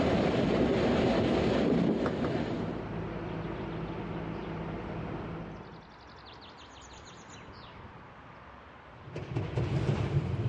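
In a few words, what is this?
train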